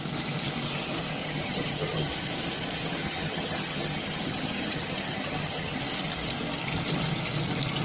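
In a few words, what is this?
water tap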